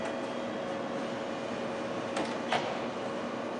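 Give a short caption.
Steady electrical hum of a JR Kyushu 813 series electric train standing at the platform.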